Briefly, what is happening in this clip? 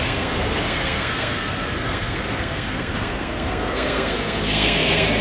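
Street traffic.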